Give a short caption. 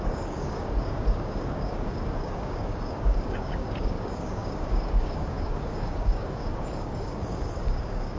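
Crickets chirping in a steady pulsing trill, with a few short bird chirps over a constant low rumble of distant traffic. Occasional low thumps from wind on the microphone.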